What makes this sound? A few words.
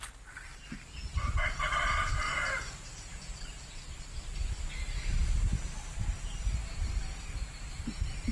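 rooster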